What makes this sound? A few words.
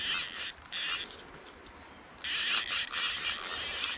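fishing reel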